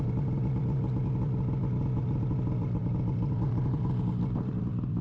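Snowmobile engine idling steadily, heard from the rider's seat.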